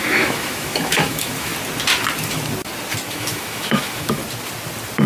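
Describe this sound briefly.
Toast being dipped into soup in a red earthenware bowl, with a few separate light taps and knocks of bread and crockery against the bowl.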